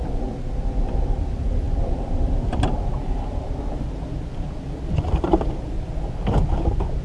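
Steady low rumble with knocks and thuds from gear being handled in an aluminum fishing boat: a sharp knock at the very start, then several more spread through the rest.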